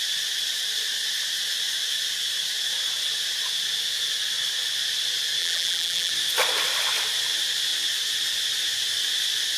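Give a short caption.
Steady, high-pitched drone of insects, with a few short splashes of water from monkeys swimming.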